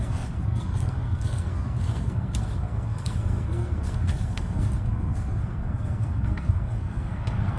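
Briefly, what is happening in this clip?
A steady low outdoor rumble, with faint scattered crackles of footsteps on dry leaves and pine straw.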